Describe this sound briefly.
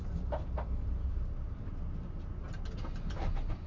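Setra 516 coach's diesel engine running low and steady, heard from inside the cab, with scattered clicks and rattles.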